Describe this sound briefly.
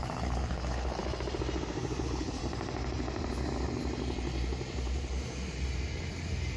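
Helicopter flying past: a steady low rumble.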